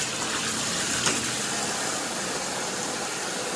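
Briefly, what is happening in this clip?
Kitchen faucet running steadily into a stainless steel sink as it fills.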